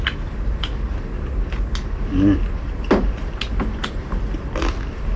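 Close-up chewing of crispy fried pork belly: a string of short crunches and wet mouth clicks, with a brief hummed sound about two and a half seconds in and a harder knock just after.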